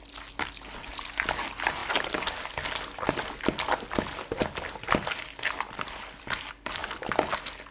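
Raw chicken pieces being squeezed and turned by a gloved hand in a wet yogurt and spice marinade in a plastic bowl: irregular wet squelching and slapping throughout.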